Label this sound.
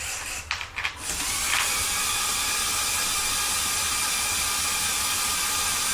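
toy motor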